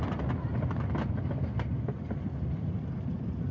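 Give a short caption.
Fireworks display.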